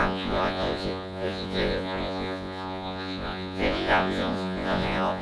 Walking in the market, Market Shop Street
Tainan City, Taiwan, 18 February